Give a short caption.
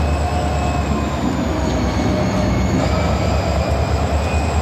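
Steel wheels squealing on curved track as the dead steam locomotive is towed, several high tones wavering slowly in pitch, over the low running of the diesel switcher.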